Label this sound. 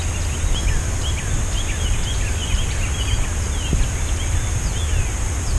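turkey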